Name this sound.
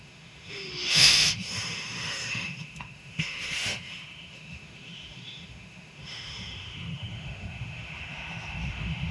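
wind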